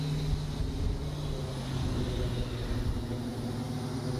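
A car engine idling: a steady low rumble whose pitch dips slightly about two seconds in.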